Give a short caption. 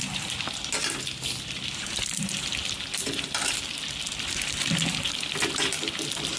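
Whole pig's feet deep-frying in very hot lard in a large steel pot: a steady sizzle full of sharp crackles and pops as the skin bursts and puffs, the sign it is crisping. A wooden paddle stirs them, knocking against the pot now and then.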